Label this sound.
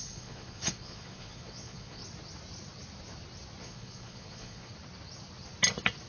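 food chopping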